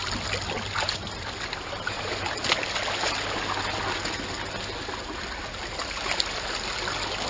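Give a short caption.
Seawater washing over the rocks and spilling into a rock pool.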